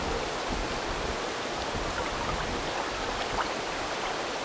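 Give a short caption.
Steady outdoor hiss of wind and gently moving water.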